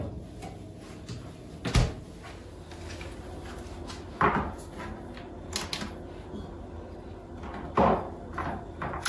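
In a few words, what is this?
ice cubes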